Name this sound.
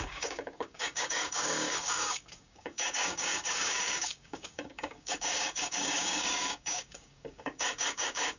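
cordless drill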